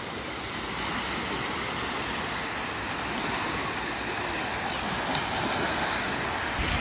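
Lake Michigan waves washing onto the beach, with wind blowing on the microphone: a steady, even rush of noise.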